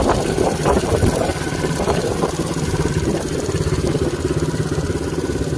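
ATV engine idling steadily, running evenly at low revs with no revving.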